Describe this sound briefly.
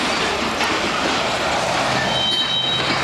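Freight train of empty gondola cars rolling past, a steady loud noise of steel wheels on rail.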